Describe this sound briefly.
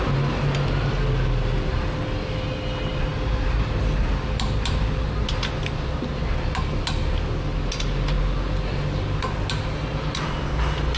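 Sharp metallic clicks and clinks from a torque wrench, socket and engine bolts, coming at irregular intervals as bolts are torqued to 80 newton-metres, over a steady low hum.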